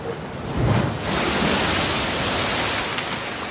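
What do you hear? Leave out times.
Rushing, surf-like noise of waves washing over, standing for sinking under a flood of work.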